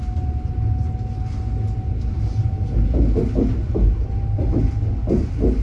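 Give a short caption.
Passenger train running along the line: steady low rumble of wheels on rails.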